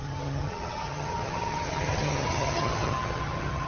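Road traffic: a motor vehicle passing in the street, its low engine rumble swelling from about halfway through.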